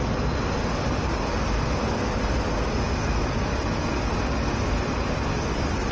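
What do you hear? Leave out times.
Kitchenware clinking.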